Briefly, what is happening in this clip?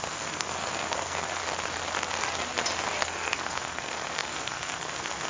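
Heavy rain pouring steadily onto wet pavement and grass, with a few sharper drop ticks standing out.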